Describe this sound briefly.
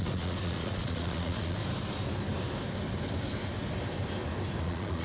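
Freight cars of a trash train rolling past, a steady rumble of steel wheels on rail.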